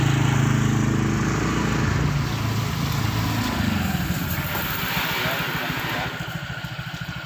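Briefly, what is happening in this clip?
Motor scooter engines.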